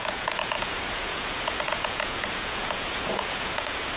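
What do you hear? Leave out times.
Quick runs of sharp, light clicks over a steady faint hiss.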